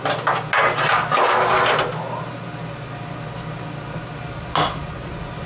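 Foil coffee packets crinkling and rustling as they are handled and set down, a quick run of crackles lasting about two seconds. A single sharp click follows near the end, over a steady low hum.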